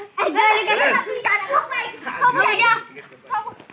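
Children shouting and calling out to each other during a chasing game, in high-pitched overlapping calls that fade near the end.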